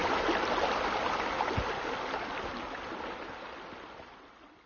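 Running water like a babbling stream, a steady rushing trickle that fades away steadily and is gone by the end.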